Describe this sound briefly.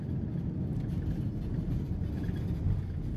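Steady low rumble inside the cabin of an Airbus A330-300 rolling along the ground after landing: engine and airframe noise heard from a seat over the wing.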